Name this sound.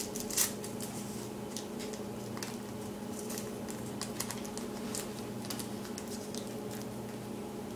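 paper packet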